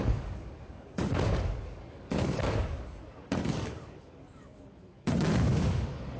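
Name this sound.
fireworks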